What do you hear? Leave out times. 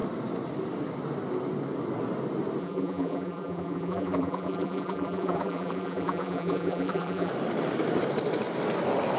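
Model train running along the layout track.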